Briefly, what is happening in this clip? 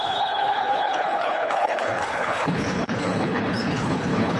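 Live game sound in a large hall: a basketball dribbling on the wooden court under continuous voices from the players and the stands.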